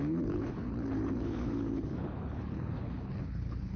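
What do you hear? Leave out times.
Motocross bike engine, heard up close from the bike, revving hard through the gears: the pitch climbs, drops back at each shift or roll-off, and climbs again, over a steady rush of wind and dirt noise.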